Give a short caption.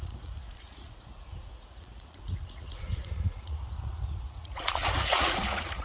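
A hooked fish thrashing at the surface of the lake near the bank.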